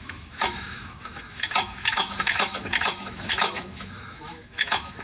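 A ratchet wrench clicking in short, irregular runs of sharp metallic clicks, some in quick pairs, as it is worked on the clutch of a Polaris RZR Trail 1000 side-by-side.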